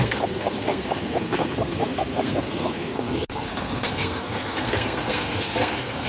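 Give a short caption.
Insects droning in two steady high tones.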